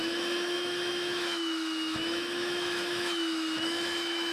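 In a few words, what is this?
vacuum cleaner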